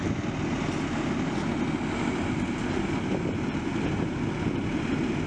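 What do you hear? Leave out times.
Fire engine's diesel engine running steadily as it drives the pump for the hose lines, a loud constant drone.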